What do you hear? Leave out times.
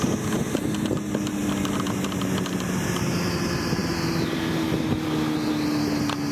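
Kawasaki ZX-10 sport bike's inline-four engine running at road speed under wind rush.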